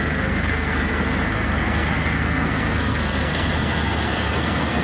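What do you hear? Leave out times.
Caterpillar 966F wheel loader's diesel engine running steadily as it drives and dumps a bucket of crushed stone into a dump truck, its pitch shifting a few times as it works.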